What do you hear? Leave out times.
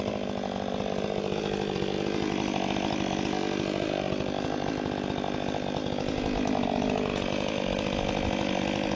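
Stihl MS 500i fuel-injected two-stroke chainsaw cutting into wood.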